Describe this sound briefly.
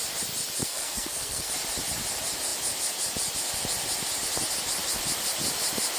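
Steady wash of small waves on a coral-rock shore, with insects chirping high up in a fast, even pulse. Irregular low bumps of wind on the microphone come and go.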